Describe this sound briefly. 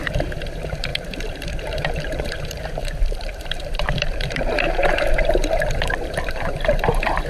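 Underwater sound picked up by a GoPro in its waterproof housing while snorkeling: muffled sloshing and rumbling of moving water, with scattered sharp clicks.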